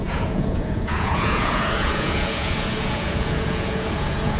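Wind buffeting and rushing over the microphone while cycling into a headwind, with the rushing growing broader and brighter about half a second in.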